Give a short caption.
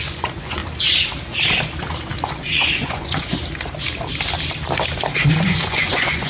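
A litter of one-month-old American Hairless Terrier puppies lapping and slurping food from a shared platter: a steady patter of many small wet clicks and smacks.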